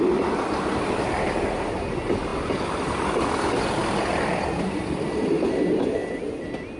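Transport for Wales Class 158 diesel multiple unit passing over a level crossing, with rolling noise and wheels clicking over the rail joints. The train fades toward the end, when the crossing's warbling yodel alarm comes back through.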